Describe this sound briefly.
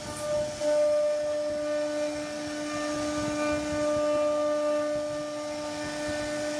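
CNC router spindle whining at a steady pitch as its bit carves a wooden panel, over the hiss of the cut.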